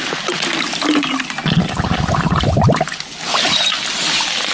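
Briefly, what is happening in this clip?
A water bottle being dipped and filled at the edge of an icy pool: a few light knocks and splashes.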